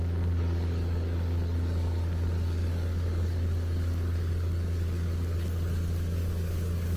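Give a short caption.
Case IH Quadtrac tractor's diesel engine running steadily under load as it tows a Morris air seeder cart and seeding bar past, a deep steady drone.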